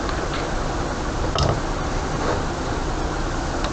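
Small steel bar stock handled on a bench vise: one light click about one and a half seconds in and a few fainter ticks, over a steady low hiss.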